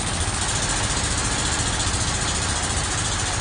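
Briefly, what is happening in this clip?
River ferry boat's engine running steadily under way, a low hum with a steady hiss over it.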